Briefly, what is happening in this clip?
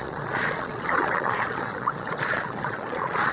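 Golden retrievers wading and swimming through a shallow river, water splashing again and again over the steady rush of the current, loudest when a dog passes close by.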